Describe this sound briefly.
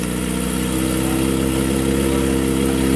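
Loud engine idling and being revved, most likely through an aftermarket open exhaust.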